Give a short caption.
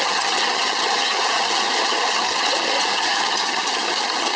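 Hail and heavy rain pelting clay roof tiles: a steady dense hiss made of many tiny ticks.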